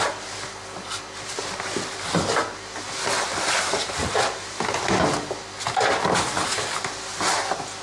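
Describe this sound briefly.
Laundry being handled and stuffed into a front-loading washing machine's drum: irregular rustling of fabric with soft knocks and bumps, coming in uneven bursts.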